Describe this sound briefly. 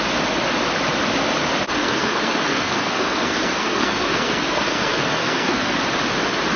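Fast-flowing river rushing over rocks: a steady, unbroken roar of water.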